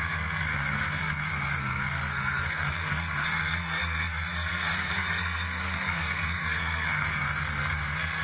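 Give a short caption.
Quadcopter's electric motors and propellers buzzing steadily, picked up by a camera mounted on the drone itself, with a whine that wavers up and down in pitch.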